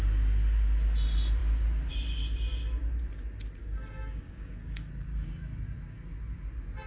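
Passing road traffic: a deep rumble, strongest in the first half, with a few short horn toots.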